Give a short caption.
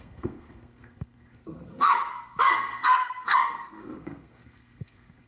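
A dog barking.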